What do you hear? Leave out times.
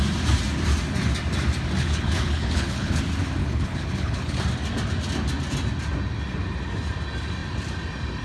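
Covered hopper and tank cars of a long freight train rolling slowly past: a steady rumble of steel wheels on the rails, with clicks as the wheels cross the rail joints.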